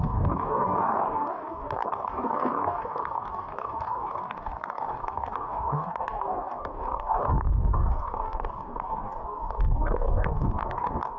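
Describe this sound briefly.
Muffled underwater sound picked up by a camera held below the surface.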